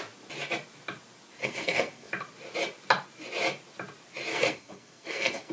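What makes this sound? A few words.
crook knife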